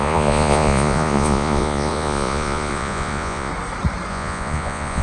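A motor vehicle running close by: a low engine hum with road noise that swells about half a second in and fades after the middle. A few short low thumps come near the end.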